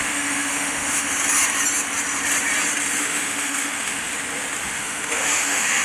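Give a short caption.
Tracked excavator's diesel engine running steadily, mixed with the constant rush of river rapids.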